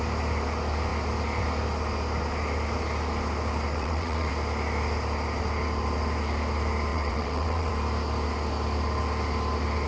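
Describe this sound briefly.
Honda BF60 four-stroke outboard motor running steadily at speed, with the rush of the boat's wake and the wind over it.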